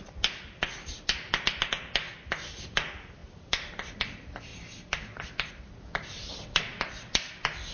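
Chalk writing on a blackboard: irregular sharp taps and short scratching strokes, bunched quickly in places as symbols are written.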